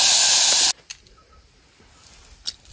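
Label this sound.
frying food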